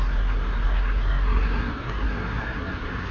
Binckhorst, La Haya, Países Bajos - soundwalk along Melkwegstraat
recorded with zoom H4, and two DPA microphones
Zuid-Holland, Nederland, European Union